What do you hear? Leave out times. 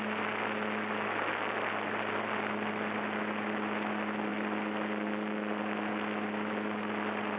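HobbyZone Super Cub's brushed electric motor and propeller running in flight, heard from a camera on the plane: a strong steady hum over a dense rushing hiss.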